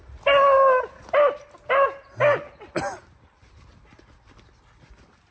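Beagle giving tongue: one long baying call, then four short barks about half a second apart, each falling in pitch, from a hound working a rabbit's scent line.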